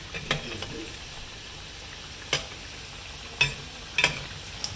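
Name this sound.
deep frying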